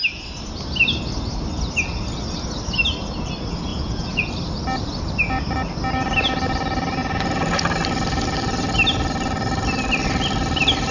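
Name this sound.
birds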